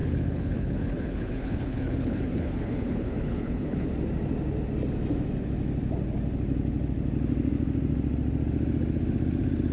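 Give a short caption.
Triumph Scrambler 900's parallel-twin engine heard from the saddle while riding at speed, its note climbing under acceleration.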